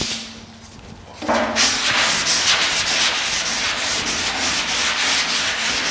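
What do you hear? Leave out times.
Hand block sanding: 240-grit sandpaper on a sanding block rubbed in quick back-and-forth strokes over the primer on a steel truck fender, blocking it out to show up low spots.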